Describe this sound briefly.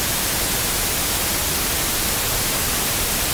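Steady hiss of static, brightest in the high end, with no other sound.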